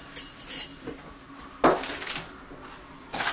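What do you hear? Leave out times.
Scattered metallic clinks and knocks from metal curtain fittings on a curtain rod as curtains are handled.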